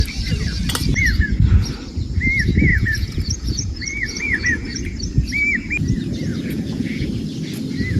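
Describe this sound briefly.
Birds calling in open farmland: repeated short arched chirps and quick series of high, thin notes, scattered throughout, over a low rumble.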